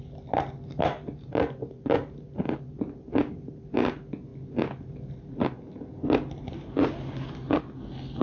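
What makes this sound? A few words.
chalk eating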